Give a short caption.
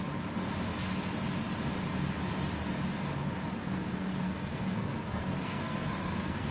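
Olive mill's washing and sorting machinery running: a steady mechanical hum with a constant rushing noise as olives are shaken along the vibrating stainless-steel line.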